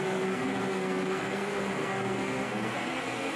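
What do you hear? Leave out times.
Steady mechanical hum and hiss.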